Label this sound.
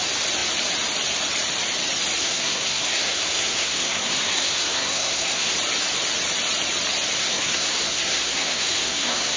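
rain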